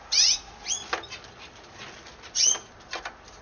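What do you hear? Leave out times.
Zebra finches calling in a series of short, high chirps.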